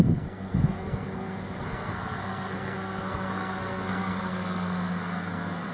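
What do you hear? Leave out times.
Crawler dragline crane's diesel engine running steadily with a low hum as it winches its bucket up out of the water.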